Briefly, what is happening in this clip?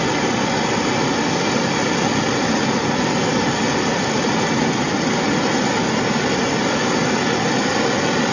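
Hand-held gas torch flame burning with a steady hiss, preheating a brass trumpet valve casing before it is fluxed and soft-soldered.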